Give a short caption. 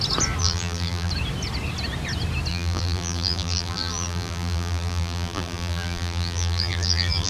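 Wild birds singing.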